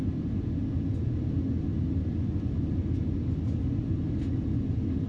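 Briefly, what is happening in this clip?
Steady in-flight cabin noise of a Boeing 777-200ER airliner: an even, low rumble of engines and airflow with no change in level.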